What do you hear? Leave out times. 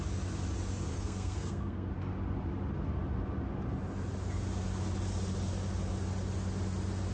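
Gravity-feed air spray gun hissing steadily as sealer is sprayed onto a truck cap, over a steady low hum.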